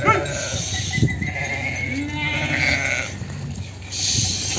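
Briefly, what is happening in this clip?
A flock of ewes and lambs bleating, many overlapping calls, some high and thin, some deeper.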